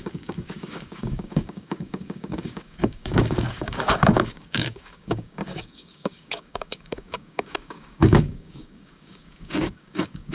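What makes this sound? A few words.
plastic packaging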